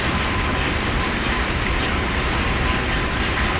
Sound effects > Natural elements and explosions
Outside Rain 2
Falling rain and gutter dripping sounds from inside house.
Gutterdrips, Interior, Rain